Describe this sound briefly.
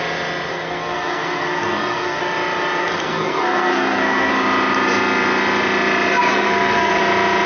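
Enerpac hydraulic power unit of a Parker 83C-001 hose crimper running through a crimp cycle.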